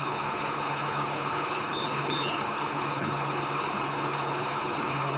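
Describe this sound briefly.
Diesel train's engine running steadily at idle with a low hum.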